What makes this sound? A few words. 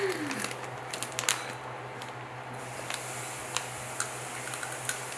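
snack packet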